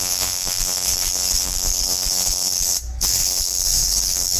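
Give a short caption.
Electric tattoo machine buzzing steadily while its needles line a stencilled outline on skin.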